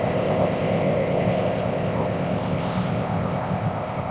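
Old pickup truck's engine held at high revs, a steady drone, while the truck sits stuck in deep mud with its wheels spinning; the revs ease a little near the end.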